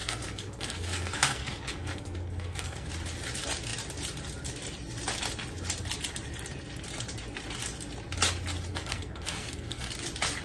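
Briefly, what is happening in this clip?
Clear plastic packaging crinkling and rustling as a step-on foot pad is handled in its bag.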